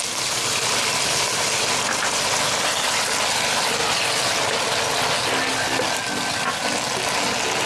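Thin slices of raw beef sizzling steadily in hot oil in a non-stick pan, with scattered small crackles and pops, as they are stirred with a spatula.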